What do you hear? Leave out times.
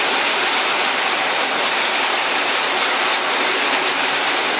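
Heavy rain and strong wind in a storm: a steady, dense rushing hiss of rain pouring onto pavement.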